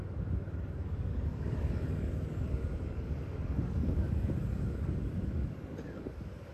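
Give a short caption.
City street traffic heard from a moving motorbike: a steady low rumble of engines and road noise.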